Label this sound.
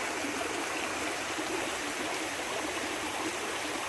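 stream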